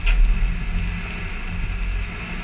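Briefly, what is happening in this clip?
Off-road vehicle's engine rumbling low as the vehicle crawls up a rocky trail, picked up by a camera mounted on the hood.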